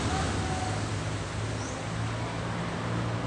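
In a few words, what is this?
vehicle engine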